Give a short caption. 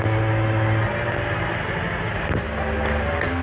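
Steady low hum on an old film soundtrack.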